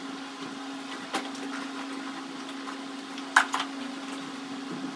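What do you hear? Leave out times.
A steady low motor hum, with scattered knocks and rustles of clothes and bags being handled during packing.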